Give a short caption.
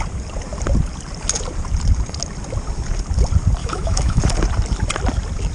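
Wind rumbling on the microphone over small waves lapping against shoreline rocks, with scattered light clicks from hands working pliers and line to unhook a caught barracuda.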